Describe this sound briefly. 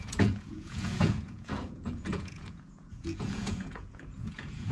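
A Mirror dinghy's gaff mainsail being hoisted by hand: irregular rustling and scraping of sail cloth and rope.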